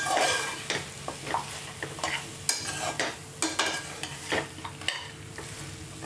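Goat trotter pieces being stirred into a sizzling onion-tomato masala in a steel pot: a ladle scrapes and turns the meat in repeated strokes, about two a second, over a steady frying sizzle.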